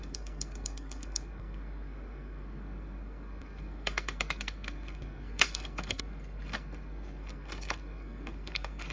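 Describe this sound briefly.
Plastic pens clicking and clattering against each other and against a clear acrylic organizer as they are handled and slotted in by hand. Scattered sharp clicks come in bunches.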